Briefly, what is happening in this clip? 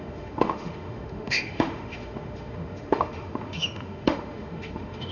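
Tennis balls being hit back and forth by rackets and bouncing on a hard court.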